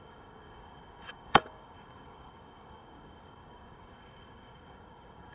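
Steady wind noise rumbling on the microphone, with one sharp click about a second in.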